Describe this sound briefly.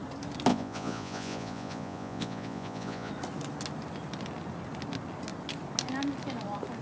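Footsteps and light irregular clicks and taps on asphalt pavement as two people walk, with faint voices in the background.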